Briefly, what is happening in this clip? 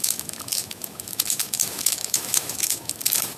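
Plastic Pyraminx puzzle being scrambled by hand: quick, irregular clicks and clacks as its faces and tips are twisted.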